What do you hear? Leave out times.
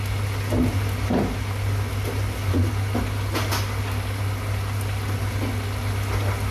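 Sliced chicken breast in oyster and dark soy sauce sizzling steadily in a granite-coated wok, with scattered sharp pops over a steady low hum.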